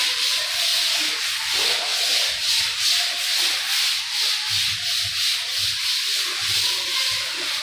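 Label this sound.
chalkboard eraser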